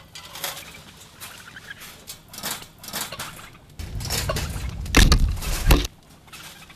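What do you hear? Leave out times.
Wire cage traps rattling and clanking, with repeated short metal clicks as the traps are set down and their doors handled.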